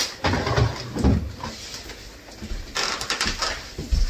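Household handling noises: a few low thumps in the first second or so, then a quick run of clicks and knocks about three seconds in, typical of a cupboard door being opened and things being moved.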